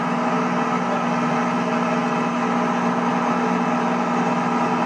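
Piper Cherokee Six's piston engine and propeller, a steady even drone heard inside the cabin in level cruise.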